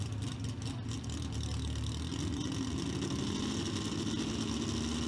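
Economy hotrod pulling tractor's engine running at the starting line. Its revs come up a little about halfway in and are then held steady.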